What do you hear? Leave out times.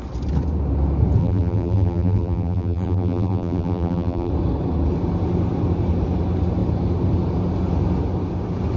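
Steady low rumble of tyre and engine noise inside a car's cabin at highway speed, its low drone shifting in pitch a couple of times.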